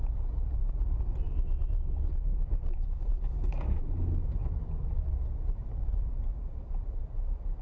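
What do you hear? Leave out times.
Car driving, heard through a dashcam: a loud, steady low rumble of engine and road noise.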